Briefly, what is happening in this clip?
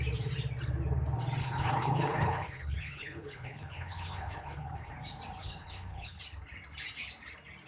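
Caged exhibition budgerigars chattering, with a steady stream of short, quick chirps and squawks.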